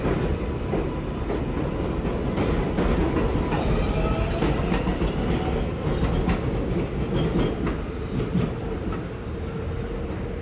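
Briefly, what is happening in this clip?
Kawasaki R188 subway train pulling out of an elevated station: the motor whine rises in pitch as it speeds up, and the wheels clack over rail joints with short squeals.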